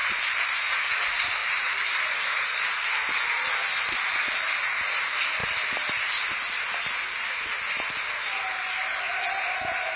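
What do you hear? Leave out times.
Stadium crowd applauding steadily, many hands clapping at once.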